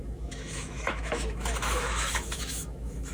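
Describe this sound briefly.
Sketchbook paper pages being turned and rustled by hand, in several separate spells of rustling with a few sharp paper snaps.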